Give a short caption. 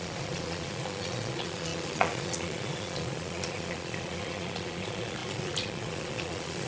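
Sweet potato puris deep-frying in a kadhai of hot oil: a steady sizzle and bubbling, with several sharp clicks as a wire mesh skimmer turns the puris against the steel wok, over a steady low hum.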